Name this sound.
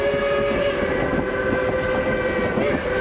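steam whistle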